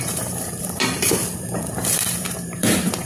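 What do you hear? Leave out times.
Wooden spoon stirring chicken pieces in a stainless steel stockpot of boiling water, scraping and knocking against the pot now and then.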